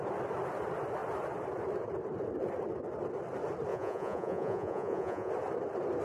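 Steady rushing noise of a vehicle travelling at speed, heard from on board: wind and running noise with no breaks or distinct knocks.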